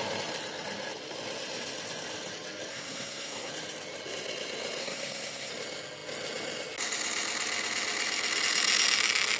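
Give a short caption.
Band saw running and cutting through a pine board, a steady machine sound with the rasp of the blade in the wood.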